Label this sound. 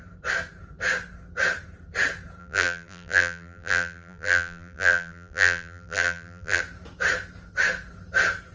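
breathing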